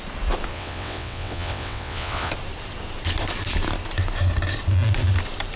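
Domestic cat purring right up against the microphone: a low pulsing rumble that swells about three seconds in. Scratchy clicks and rustles of fur brushing close by run through it.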